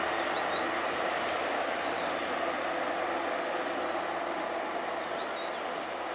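Narrow-gauge diesel locomotive DL-38 and its carriages running along the track away from the listener, the engine and wheel noise slowly fading. Short bird chirps come through above it now and then.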